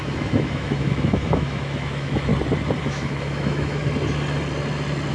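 Honda Scoopy scooter's small single-cylinder engine running steadily while riding, with road noise and scattered small knocks.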